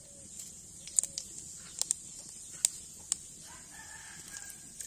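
Whole spice seeds sizzling in hot oil in an iron kadai, with a steady hiss and scattered sharp pops. A rooster crows once, about three seconds in.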